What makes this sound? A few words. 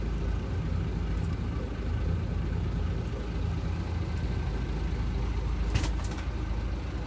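boat engine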